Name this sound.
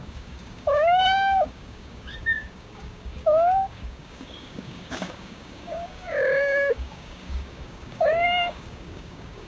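kitten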